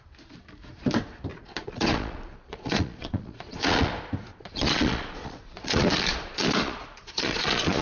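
Wooden upper cabinet in a van conversion being wrenched and knocked loose from the ceiling: a string of heavy wooden thunks and bangs about a second apart, then a longer clattering stretch near the end. It gives way because it was held up by only a few small screws and nails.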